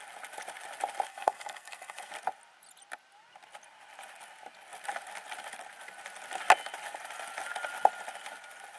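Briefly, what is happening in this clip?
Irregular clicks, knocks and rustling from things moving on a plastic kayak, heard thin and boxy through a hull-mounted camera.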